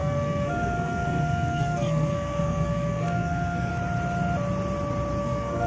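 Level-crossing warning alarm sounding a steady two-tone high-low pattern, each tone held about a second and a quarter, signalling that the barrier is down for an approaching train. Engine rumble from waiting road traffic runs underneath.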